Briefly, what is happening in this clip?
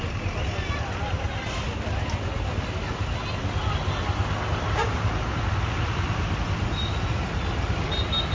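Lorry engines running in busy road traffic, a steady low rumble, with people talking in the background.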